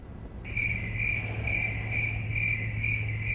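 Cricket chirping: a steady high trill that pulses about twice a second, starting about half a second in after a near-silent moment. It serves as the comic 'crickets' awkward-silence gag.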